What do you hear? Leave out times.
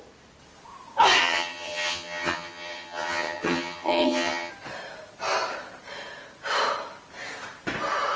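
A woman breathing hard with voiced exhalations through jump lunges and burpees, with thuds of her feet and hands landing on the exercise mat.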